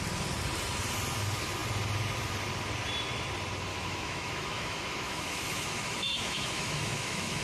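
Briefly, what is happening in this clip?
An engine-driven HTP sprayer pump running steadily, with the hiss of a high-pressure spray jet from an aluminium spray gun.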